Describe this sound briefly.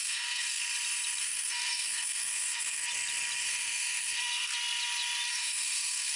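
Bandsaw cutting a dried ash board along a marked handle outline.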